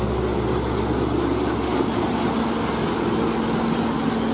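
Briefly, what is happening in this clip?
Heavy diesel trucks pulling up a grade close by. First a tractor unit with a flatbed semi-trailer passes, its engine droning steadily while the trailer clatters and rattles.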